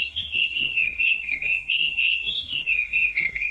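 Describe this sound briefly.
Puff-throated babbler singing.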